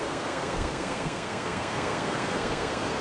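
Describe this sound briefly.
Heavy storm surf in 20-foot seas breaking over a rocky shore: a steady rushing roar of breaking waves. Wind buffets the microphone in occasional low thumps.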